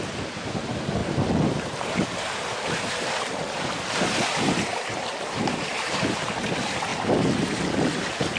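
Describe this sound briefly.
Wind buffeting the microphone in low gusts.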